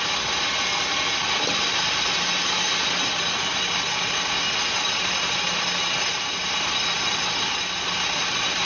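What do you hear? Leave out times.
Metal lathe running steadily while a turning tool cuts a dish into an aluminium piston crown: an even machine whine with several fixed tones. A couple of brief sharp clicks break in.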